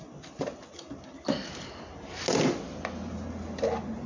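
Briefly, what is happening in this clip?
Breaded croquettes rattling and knocking inside a closed plastic food container as it is turned and shaken to coat them, with irregular taps and clicks on the plastic.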